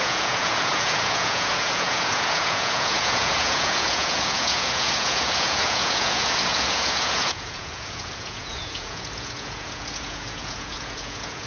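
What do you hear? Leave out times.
Rain falling in a steady hiss.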